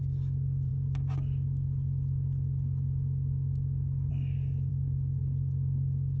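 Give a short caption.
Ship's engine and machinery drone: a loud, steady low hum with no change in level, with a few light clicks and taps from handling the antenna fitting.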